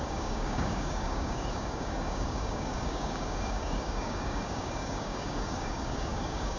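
Steady city background noise: a broad rumble of distant traffic, with wind buffeting the phone's microphone.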